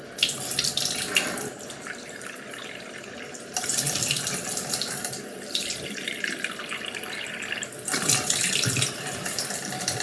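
Bathroom sink faucet running, with splashing as hands work under the stream. The water grows louder about three and a half seconds in and again near the end.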